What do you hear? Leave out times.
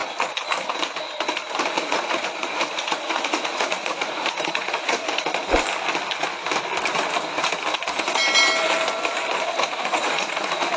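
Several small battery-powered remote-control stunt cars running together: a steady whir of their electric motors with constant rapid plastic clattering as they tumble and knock small plastic balls about.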